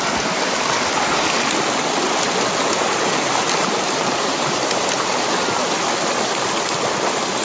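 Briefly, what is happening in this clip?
Shallow, rocky stream running fast over stones, a steady rush and splash of water.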